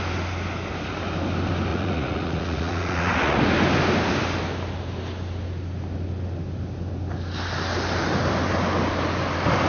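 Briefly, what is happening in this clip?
Sea waves breaking and washing up a beach.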